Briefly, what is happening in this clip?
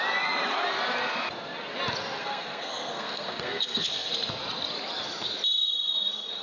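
Basketball game in a crowded gym: many voices shouting and talking, echoing in the hall, with the ball bouncing on the court.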